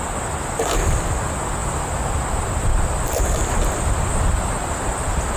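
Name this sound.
insects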